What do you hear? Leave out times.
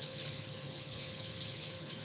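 A steady electric hum and hiss with a constant whine, from a running electric appliance or motor.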